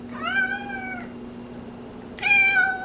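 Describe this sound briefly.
Domestic cat meowing loudly and insistently.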